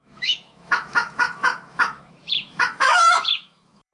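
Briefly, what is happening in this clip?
Poultry calling.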